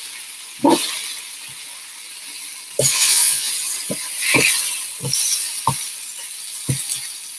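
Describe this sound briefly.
Thin strips of smoked brisket sizzling faintly on an electric griddle, with about seven light knocks and clinks of a metal spatula against the griddle plate as the strips are moved.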